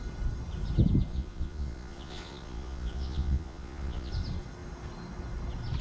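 Small birds chirping in short high groups of a few notes, about once a second, over an uneven low rumble of wind buffeting the microphone that swells about half a second in.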